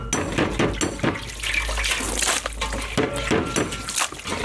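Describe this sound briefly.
Water splashing and pouring as vegetables are washed in plastic basins, with sharp knocks of a large knife chopping lemongrass on a wooden board.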